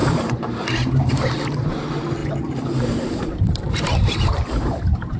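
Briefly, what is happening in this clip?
Water splashing and irregular knocks and clatter beside a small fishing boat as a hooked trevally is brought to the landing net.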